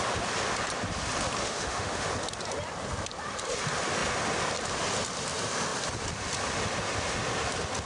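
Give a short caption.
Small sea waves breaking on a pebble beach, the surf and backwash hissing and rattling through the stones, with wind rumbling on the microphone.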